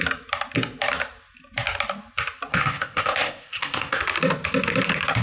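Typing on a computer keyboard: quick runs of key clicks, with a short pause about a second in.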